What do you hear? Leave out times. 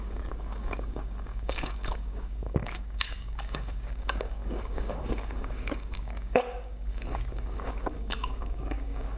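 Close-miked biting and chewing of a flaky sesame-topped pastry: the crust crunches and crackles in a dense run of small clicks, bite after bite.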